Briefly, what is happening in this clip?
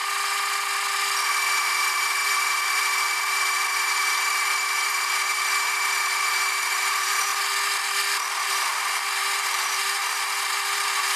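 Metal lathe turning down round bar stock with a carbide insert tool: a loud, steady whine with a high ringing tone.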